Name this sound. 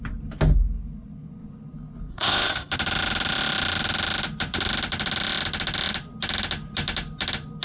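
door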